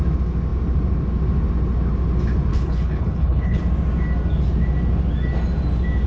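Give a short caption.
Articulated city bus idling at a standstill, a steady low engine rumble heard from inside the cabin.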